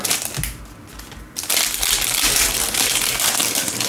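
Foil trading-card pack wrapper crinkling as it is handled, dropping to a lull for about a second near the start, then crinkling steadily again.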